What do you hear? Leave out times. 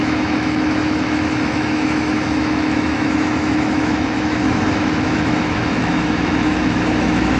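Kobelco 220 excavator's diesel engine idling steadily with a constant hum, its bucket held raised.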